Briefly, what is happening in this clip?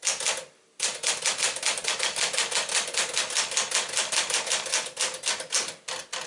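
1956 Smith-Corona Clipper manual typewriter being typed on.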